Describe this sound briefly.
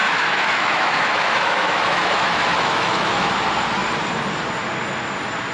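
Cars driving past on a road, tyre and engine noise swelling and fading as each goes by.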